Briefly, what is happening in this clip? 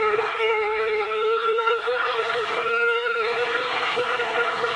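A racing car's engine held at high revs, one high-pitched note that climbs slowly in pitch as the car runs down the wet circuit.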